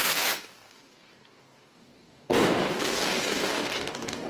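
A firework rocket launching with a short rushing hiss, then about two seconds later bursting in the air with a sudden bang followed by sustained crackling.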